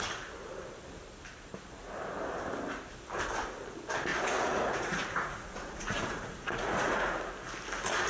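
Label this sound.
footsteps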